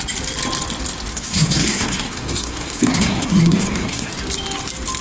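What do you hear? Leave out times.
CB-680XWS flow-wrapping packing machine running, a steady mechanical rattle and clatter that swells louder a few times.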